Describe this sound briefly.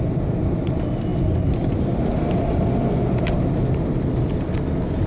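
Busy city road traffic heard from a moving vehicle: a steady rumble of engines and tyres.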